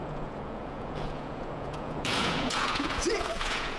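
A sudden loud rushing hiss starting about halfway through and lasting nearly two seconds: a shaken plastic Coke bottle bursting open and spraying.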